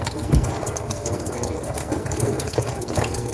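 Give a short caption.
Water running down a kitchen sink drain through the plastic drainpipes, with irregular drips falling onto a plastic tray beneath the pipes.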